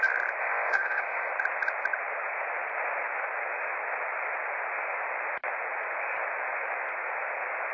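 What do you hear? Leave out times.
Amateur radio receiver static, a loud, steady hiss cut to a narrow voice-like bandwidth, with a few brief dropouts.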